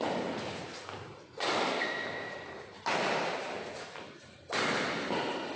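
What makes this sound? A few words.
badminton racket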